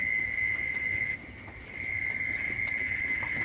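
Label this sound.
whine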